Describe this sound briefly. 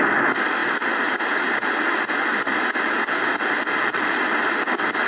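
Shortwave static from the XHDATA D-901's speaker as the dial is tuned across the band between stations.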